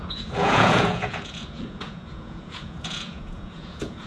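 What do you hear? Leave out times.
Clatter from a neighbour's front entrance: a few sharp knocks and rattles.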